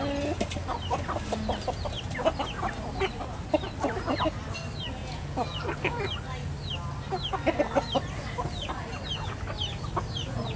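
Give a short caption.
A flock of chickens clucking as they forage and peck on bare ground, with many short calls overlapping throughout.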